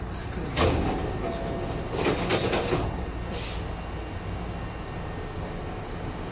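Nose Electric Railway 1700 series electric train running with a steady low rumble. A clattering knock comes about a second in, a cluster of knocks follows between two and three seconds in, and a brief high hiss comes just after.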